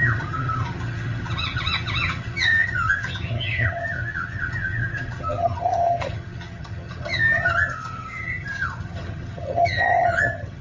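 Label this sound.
laughingthrush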